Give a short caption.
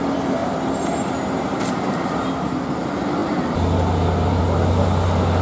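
Road traffic on a steep mountain road: cars and heavy trucks passing with their engines running.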